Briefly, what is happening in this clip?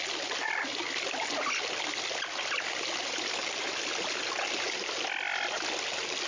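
Garden fountain's stream of water splashing steadily into its basin, with an Amazon parrot's short chirping calls scattered over it as the bird bathes in the spray.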